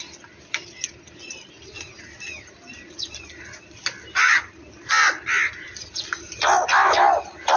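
House crows cawing while feeding: faint short calls and chirps at first, then from about halfway a run of loud, harsh caws, five or six in close succession.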